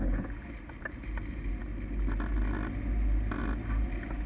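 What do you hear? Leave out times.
Wind rushing and buffeting over the glider-mounted camera's microphone as a towed hang glider launches and climbs.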